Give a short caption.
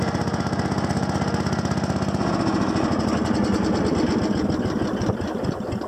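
Allis-Chalmers B10 garden tractor's single-cylinder cast-iron engine running with a rapid, even exhaust beat on its first run after years of sitting, the carburetor not yet cleaned.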